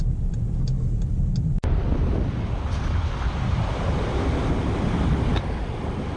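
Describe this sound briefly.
Jeep engine and road noise heard from inside the cabin while towing a travel trailer.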